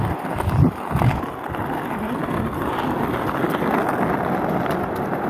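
Skateboard wheels rolling on an asphalt path: a steady gritty rumble with occasional light clicks.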